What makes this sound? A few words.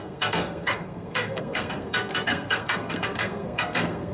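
spatula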